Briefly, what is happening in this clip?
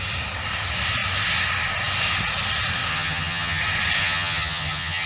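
A BAe 146-300's four Lycoming ALF502 turbofans whining steadily at taxi power as the jet taxis past.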